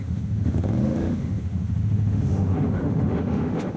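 Can-Am quad bike engines running and revving through mud, the pitch rising and falling as the throttle is worked.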